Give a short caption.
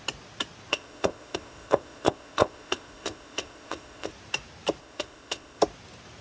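A hatchet striking wood, a faint metallic ring in each blow.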